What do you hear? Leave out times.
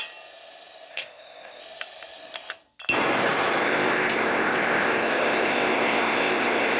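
Handheld gas torch.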